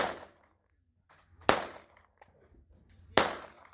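Three pistol shots, evenly spaced about a second and a half apart, each dying away quickly.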